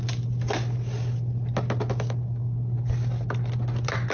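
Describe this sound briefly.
Hands handling cardboard: a cardboard advent-calendar door being pried open and a miniature cardboard toy box being handled, heard as crisp clicks, scrapes and small tearing sounds over a steady low hum.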